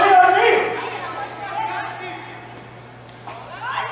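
Several voices shouting and chattering over one another, loudest about half a second in and dying away toward the end, over a steady low hum.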